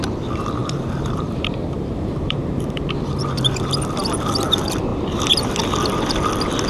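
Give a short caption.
Spinning reel being cranked to bring a hooked fish up, its gears whirring and ticking over a steady background rush. A few sharp knocks stand out.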